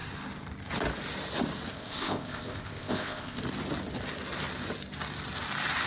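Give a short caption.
Gloved hands squeezing and kneading a car wash sponge soaked in detergent foam: continuous wet squishing and fizzing lather, with a few sharper squelches.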